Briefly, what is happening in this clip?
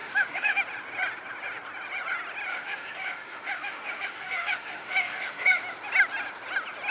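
A flock of geese honking, many calls overlapping in a continuous faint chatter with no pause.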